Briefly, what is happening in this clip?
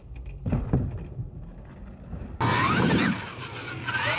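Radio-controlled monster truck's electric motor whining, rising and falling in pitch again and again as the throttle is blipped and released, with drivetrain and tyre noise on loose dirt.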